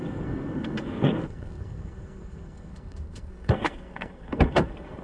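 Police patrol car's steady running noise that cuts off abruptly about a second in, followed by two pairs of sharp clunks around three and a half and four and a half seconds in.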